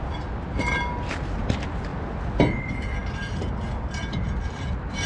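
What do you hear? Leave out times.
Cast-iron brake rotor being handled and slid over the wheel studs onto the front hub of a Ford F-350: repeated metallic clanks and scrapes, some with a short ringing tone.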